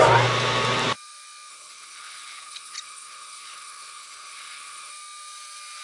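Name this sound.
lathe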